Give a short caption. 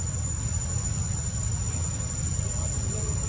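Chorus of insects making a continuous, steady high-pitched whine, over a low rumble.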